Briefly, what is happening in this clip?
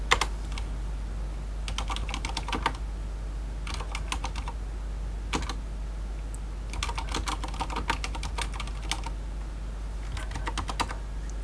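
Typing in irregular bursts with pauses on a Fnatic Gear miniSTREAK mechanical keyboard with Cherry MX Silent Red switches, rubber-dampened linear switches.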